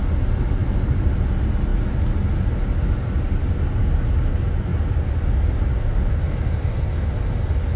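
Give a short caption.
Steady low rumble and hiss of a moving car, heard through a phone's microphone from inside the cabin.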